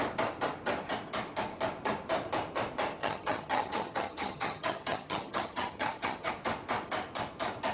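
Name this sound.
hammer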